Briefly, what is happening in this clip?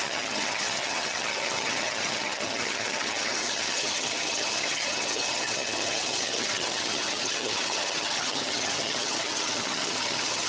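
Steady rush of running water, with no breaks or changes.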